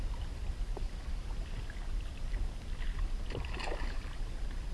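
Water lapping against a kayak hull, with a low rumble. About three and a half seconds in comes a brief splash as a small hooked blue runner thrashes at the surface.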